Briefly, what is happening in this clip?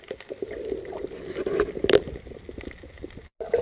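Underwater sound heard through a camera housing: muffled sloshing and bubbling water.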